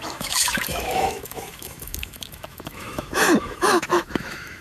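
Clicks and rustling of fingers handling the phone, then three or four short wordless voice sounds about three to four seconds in, each falling sharply in pitch, from a man straining while he handles a heavy pike.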